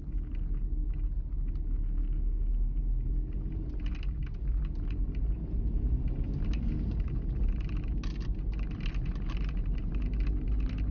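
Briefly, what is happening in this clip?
A car driving along a narrow, rough country lane, heard from inside the cabin: a steady low rumble of engine and tyres, with the engine note drifting up and down as the speed changes and frequent small ticks and rattles over the road surface.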